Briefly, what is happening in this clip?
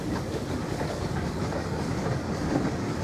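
Steam-hauled train with Southern Railway West Country class Pacific 34007 running past, with steam hissing and the wheels and wagons rattling on the track; it grows steadily louder as the train draws past, with a few sharp clicks.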